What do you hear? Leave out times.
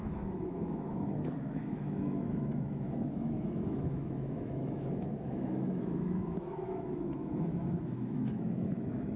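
Electric go-kart driven at speed around a track, its motor whine rising and falling with speed over a steady rush of wind on the microphone.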